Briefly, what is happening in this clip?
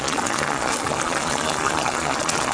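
Pot of green beans, potatoes and ham hock boiling in broth: a steady bubbling with many small pops.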